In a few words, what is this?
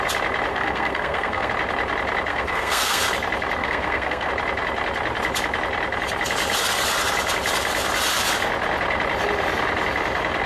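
pebbles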